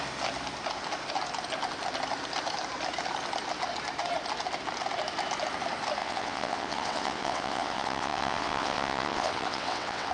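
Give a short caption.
Many overlapping hoofbeats of a mounted troop of Household Cavalry horses clip-clopping on a tarmac road.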